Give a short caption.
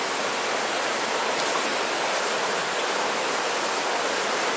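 Steady rush of a stream running nearby, with an insect's high, thin buzz that starts and stops several times.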